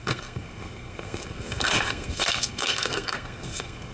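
A butter knife cutting a stick of butter in its paper wrapper and the butter going into a nonstick pot: a few short crinkling, crunching noises, most of them about two to three seconds in.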